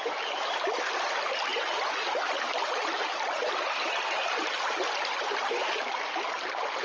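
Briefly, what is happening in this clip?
Shallow stream babbling steadily, a dense even patter of small trickles and gurgles with no deep rumble.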